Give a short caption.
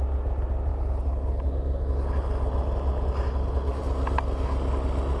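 Polaris XCR 800 snowmobile's two-stroke twin engine running as a steady low drone whose pitch holds constant, with a few faint clicks.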